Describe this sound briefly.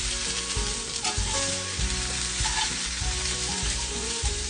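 Asparagus spears sizzling as they pan-fry.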